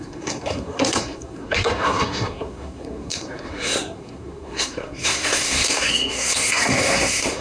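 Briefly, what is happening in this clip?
Close-up eating sounds: crab clusters being picked apart by hand, their shells cracking, with chewing and crunching.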